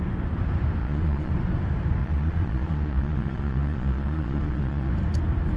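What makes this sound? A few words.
rumble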